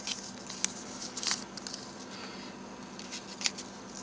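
Paper tea-bag tags being handled and laid out on a quilted cloth: faint, scattered light rustles and small ticks, a little busier near the end.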